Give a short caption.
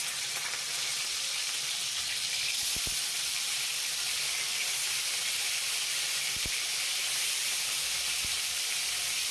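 Marinated chicken pieces sizzling in hot oil in a kadai: a loud, steady hiss that starts and stops suddenly.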